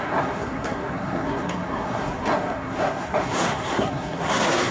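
Hand-pumped hydraulic engine hoist being worked to lift a drum sander of some 200 pounds, its pump handle and ram giving a series of short, irregular scraping strokes, the loudest shortly before the end.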